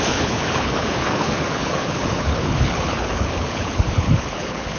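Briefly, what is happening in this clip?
Sea surf washing over low rocks and choppy water, a steady rush, with wind buffeting the microphone in a few short low thumps.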